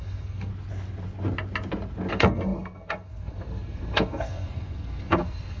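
Several sharp clinks and knocks scattered through, from galvanized anchor chain being handled on an aluminum boat while line is knotted to it, over a steady low hum.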